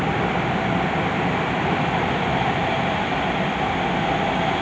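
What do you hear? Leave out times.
Tobu 9050 series electric train running steadily through a subway tunnel, heard from inside the passenger car: a constant rumble of wheels and running gear with a faint steady hum above it.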